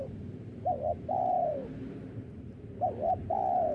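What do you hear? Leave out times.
Spotted doves cooing over and over: loud, close falling coos in quick pairs with short gaps between, over a steady low rumble.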